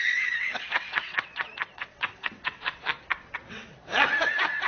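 A man's loud, high-pitched cackling laugh: a held 'haaa' at the start, then rapid short bursts of laughter about five a second, swelling again into a second held peak about four seconds in.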